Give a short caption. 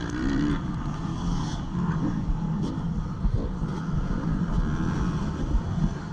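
Several MX2 motocross bike engines revving at once, their pitches rising and falling over one another, with the helmet-cam rider's Honda CRF250 four-stroke among them.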